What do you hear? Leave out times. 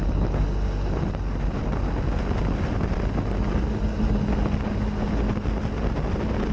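Off-road vehicle engine running at a steady cruising speed while riding a gravel road, its pitch holding nearly level with a couple of brief dips, under wind buffeting the microphone and the rumble of tyres on gravel.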